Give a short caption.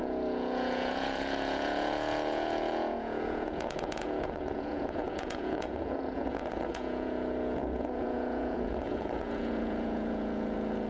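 Dodge Charger Hellcat's supercharged 6.2-litre Hemi V8 through a Corsa Xtreme exhaust, heard at the tailpipe while driving.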